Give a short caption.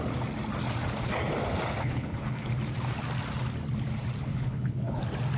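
Small waves lapping on a pebble shore over a steady low hum, with several short breathy whooshes spread through and a few sharp clicks.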